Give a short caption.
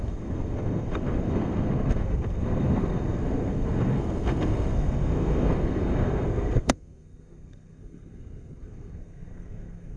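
Wind rushing over the camera microphone while riding along a road.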